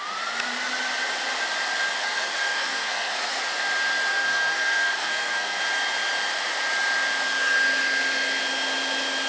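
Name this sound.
hot air gun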